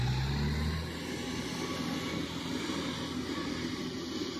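Rice combine harvester engine running, its pitch rising slightly in the first second, over a steady rushing noise.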